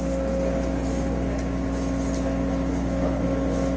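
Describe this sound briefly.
A steady low hum made of several even tones.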